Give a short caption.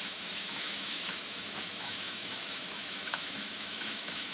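Lamb and sliced onions sizzling in hot oil in a metal wok, with a wooden spatula scraping and knocking against the pan as they are stirred.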